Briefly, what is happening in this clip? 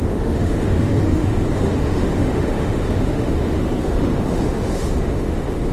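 Wind rushing over the microphone of a camera on a tandem paraglider in flight.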